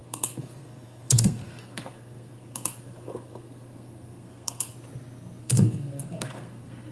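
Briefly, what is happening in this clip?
Sparse computer keyboard keystrokes, about eight scattered taps with pauses between them, over a faint steady hum.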